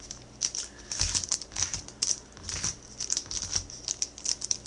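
Plastic wrapping and trading-card packs crinkling as they are handled, in quick, irregular crackles.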